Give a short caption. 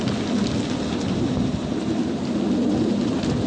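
Narrow-gauge steam train running in heavy rain, heard from an open carriage: a steady low rumble of the wheels on the rails under a hiss of rain, with scattered knocks.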